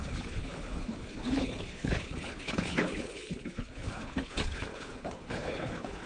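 Mountain bike rolling over rough, technical singletrack: tyre and trail noise with scattered knocks and rattles as the bike goes over bumps.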